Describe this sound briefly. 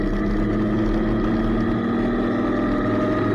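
Motorcycle engines running at road speed, their note rising slowly.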